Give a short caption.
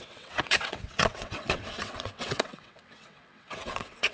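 A 2020 Panini Mosaic football card hanger box being opened by hand.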